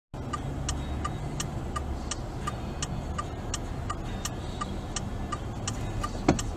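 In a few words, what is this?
car horn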